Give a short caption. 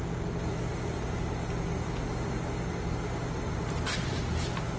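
A steady low mechanical hum, with a few light clicks on top.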